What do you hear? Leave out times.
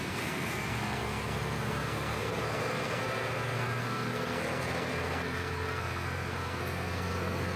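Mercedes-Benz 1721 bus's turbo-diesel engine running under way, heard from inside the cabin, its turbocharger fitted with a 'pente' modification that makes it whistle.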